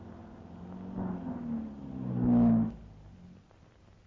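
A car engine as the car drives up and pulls to a stop. Its note swells and slides in pitch, is loudest shortly before three seconds, then cuts off sharply.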